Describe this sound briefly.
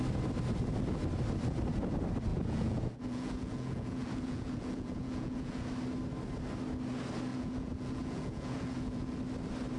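A motorboat engine running steadily at speed, with wind buffeting the microphone and water rushing past.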